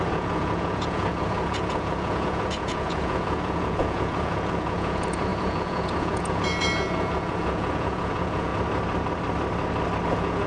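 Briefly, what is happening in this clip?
Large engine idling steadily, most likely the excavator working beside the stuck SUV.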